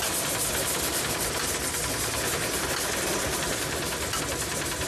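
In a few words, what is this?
steam engine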